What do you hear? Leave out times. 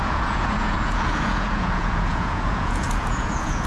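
Outdoor ambience: a steady low rumble.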